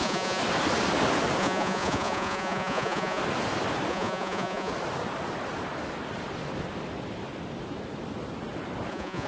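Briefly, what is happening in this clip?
Ocean surf.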